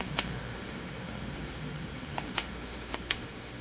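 A few faint, sharp clicks of remote control buttons being pressed, about five in all and spread unevenly, over quiet room tone.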